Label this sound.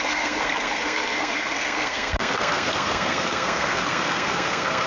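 stream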